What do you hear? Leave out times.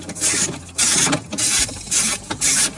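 Irregular scraping and rubbing, a string of short rasping strokes of uneven length and spacing, over a low steady hum.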